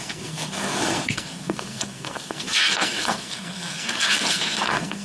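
Sheets of paper being handled and turned over, rustling in three or four short swishes, with one sharp tick near the start.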